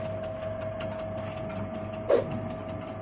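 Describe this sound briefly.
Electric cassava chip-slicing machine running: a steady motor hum with rapid, even ticking as the spinning blade disc slices a cassava root pushed through the feed tube.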